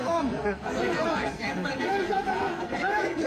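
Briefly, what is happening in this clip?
Several people talking over one another: lively group chatter, with no other sound standing out.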